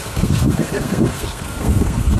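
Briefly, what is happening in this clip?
Wind rumbling and buffeting on the microphone in irregular gusts, with indistinct voices murmuring.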